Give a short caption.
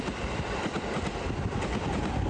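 Train wheels passing at speed over a bolted rail joint, a loud continuous clickety-clack of wheelsets striking the joint one after another.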